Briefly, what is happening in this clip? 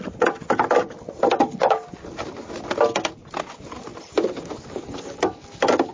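Long-handled brush scrubbing the soapy, ribbed aluminium floor of a trailer tub, sped up threefold into a fast, choppy run of scraping strokes and clicks.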